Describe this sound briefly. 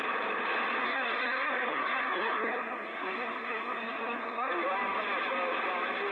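President Adams AM/SSB CB transceiver receiving on the 11 m band: steady hiss and static from its speaker with faint distant voices under the noise.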